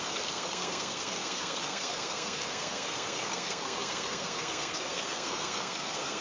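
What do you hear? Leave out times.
A steady, even hiss like heavy rain.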